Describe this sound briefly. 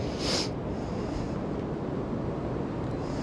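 Steady rushing noise of fast river water below a dam.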